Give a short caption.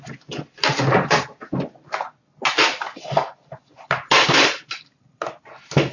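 Plastic shrink wrap crinkling and tearing, with cardboard and packaging handling, as a sealed hockey card box is unwrapped and opened.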